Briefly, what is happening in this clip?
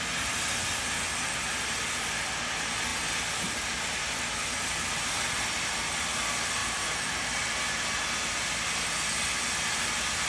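Large sawmill band saw running steadily as a squared timber is fed through its blade: a continuous, even rushing noise with no breaks.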